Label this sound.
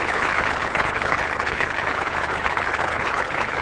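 audience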